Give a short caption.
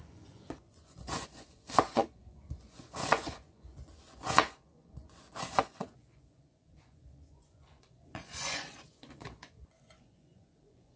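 Chef's knife slicing a yellow bell pepper into strips on a wooden cutting board.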